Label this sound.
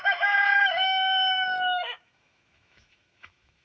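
rooster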